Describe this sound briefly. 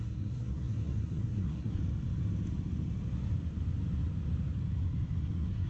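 Motorcycle and scooter engines running at low speed in a group ride, including the rider's own Honda ADV 150, with a few rises and falls in pitch as the bikes pull away and slow.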